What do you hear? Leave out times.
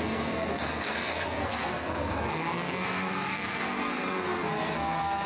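Several banger-racing cars' engines running and revving together on the track, the pitch rising and falling.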